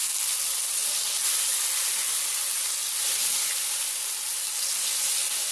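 Brinjal slices sizzling steadily as they shallow-fry in hot coconut oil in a nonstick pan, while they are turned over with a wooden spatula and a fork.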